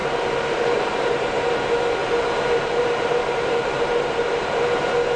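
Cooling fans of a pair of MCL Ku-band traveling-wave-tube amplifiers running: a steady whir with a constant mid-pitched hum in it.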